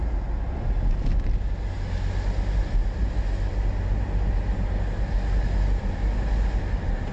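Car driving along a road, heard from inside the cabin: a steady low rumble of road and engine noise that cuts off abruptly near the end.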